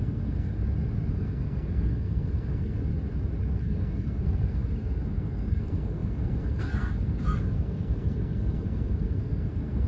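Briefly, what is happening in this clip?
Steady low rumble of an Airbus A380's cabin on approach to landing: engine noise and rushing air heard from a window seat.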